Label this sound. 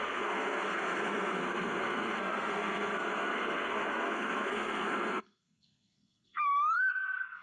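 koel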